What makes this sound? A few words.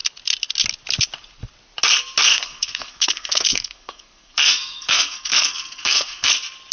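pistol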